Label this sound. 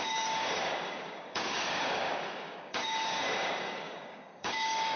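pistol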